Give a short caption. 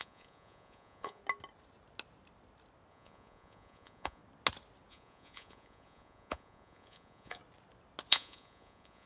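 Wood being chopped for the fire.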